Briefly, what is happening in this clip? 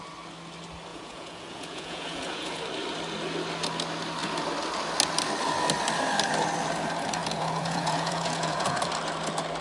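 A pair of Accucraft County Donegal garden-scale railcars running on 45 mm track: a steady electric motor hum with wheel rumble and scattered clicks from the rails, growing louder as they come close.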